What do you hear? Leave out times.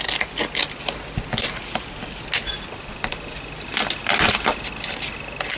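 Scissors snipping through a thin clear plastic pocket in many short, irregular cuts, mixed with the crinkle and rustle of the plastic sheet being turned and handled.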